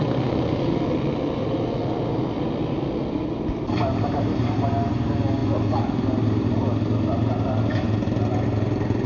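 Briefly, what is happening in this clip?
A pack of Honda NSF250R race bikes, Moto3-type single-cylinder four-strokes, running together loudly and being revved as they pull away.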